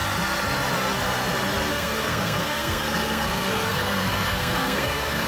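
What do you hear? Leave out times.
Home-built robot lawnmower running on grass: its geared electric blade motor spins a cutting disc fitted with Stanley knife blades and whirs steadily as it cuts.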